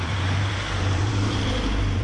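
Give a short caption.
Road traffic: motor vehicles passing on the street over a steady low rumble.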